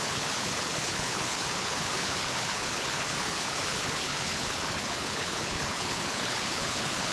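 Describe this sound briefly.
Baker's Falls waterfall: a loud, steady rush of falling water.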